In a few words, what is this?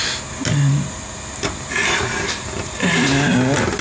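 cable connector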